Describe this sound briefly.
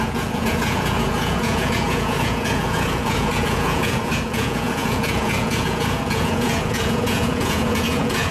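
Old Perkins diesel engine running just after a cold start.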